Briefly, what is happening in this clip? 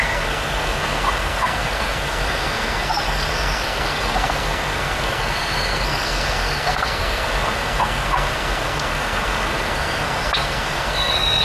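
Wild turkey gobbling.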